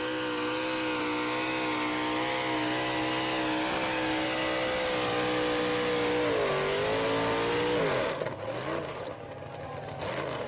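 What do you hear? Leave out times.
Pulling truck's engine at full throttle during a truck pull.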